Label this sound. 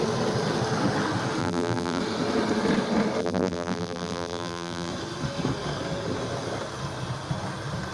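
model train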